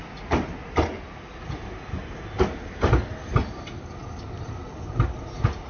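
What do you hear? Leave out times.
Melbourne tram passing close by, its steel wheels clattering over the rail joints and crossings.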